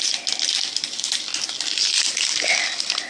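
Crinkling and rustling of plastic and foil candy-kit packets being handled, in a run of short irregular crackles. It opens with a brief rising child's vocal sound.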